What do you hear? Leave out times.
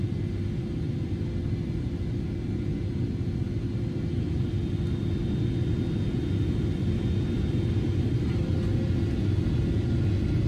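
Airliner cabin noise during landing: a steady low rumble of jet engines and airflow.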